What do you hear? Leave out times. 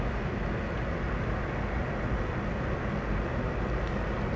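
Steady low rumble of ship and tugboat engines.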